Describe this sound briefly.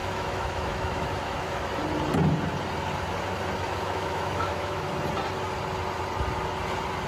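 Hydraulic press's motor and pump running with a steady hum.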